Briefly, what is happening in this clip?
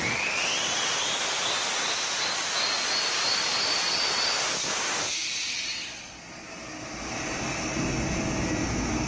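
Nine-cylinder marine diesel generator being blown down.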